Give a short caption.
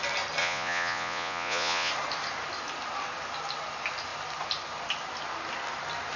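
Boondi of gram-flour batter deep-frying in hot oil in a karahi: a steady sizzle peppered with sharp crackles and pops. A metal skimmer stirs through the oil.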